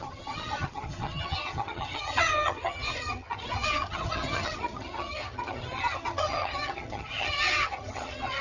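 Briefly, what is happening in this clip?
A coop full of chickens clucking and squawking in a busy, overlapping chorus, stirred up while a bird is being caught by hand.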